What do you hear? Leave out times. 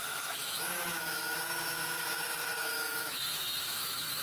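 JJRC H8C quadcopter's small electric motors and propellers whining steadily.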